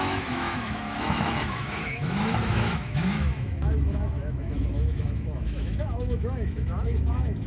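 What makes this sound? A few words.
drag car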